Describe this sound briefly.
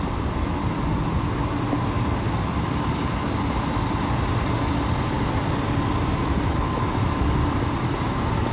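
Scania P450 tractor unit's turbocharged Euro 6 diesel engine idling steadily.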